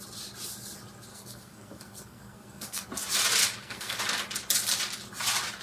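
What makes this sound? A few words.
book pages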